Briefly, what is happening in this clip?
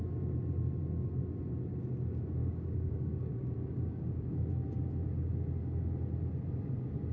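Airbus A319 cabin noise heard from a window seat over the wing, in descent: a steady drone of engines and airflow with several faint engine tones slowly drifting in pitch.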